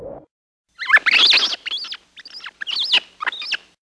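Rat squeaking: a quick run of high, chirping squeaks in four or five bursts that bend up and down in pitch, starting about a second in. Just before it, a short rising whoosh fades out.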